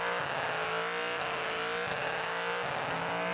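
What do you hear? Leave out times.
5.7-litre LS1 V8 in a VP Commodore held at high revs through a burnout, the rear tyres spinning and squealing on the pad.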